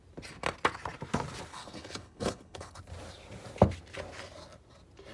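Pages of a picture book being turned by hand: paper rustling and sliding, with a sharp tap a little before four seconds in.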